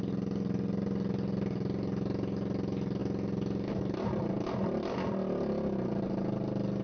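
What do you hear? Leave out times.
2014 Kawasaki KX250F's fuel-injected four-stroke single giving a few short bursts.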